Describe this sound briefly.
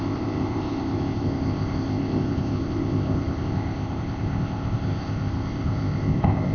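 The six-cylinder turbo diesel of a Komatsu PC400LC-7 tracked excavator running steadily.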